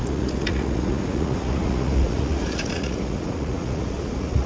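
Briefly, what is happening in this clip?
Surf washing against a rock jetty, with wind buffeting the microphone.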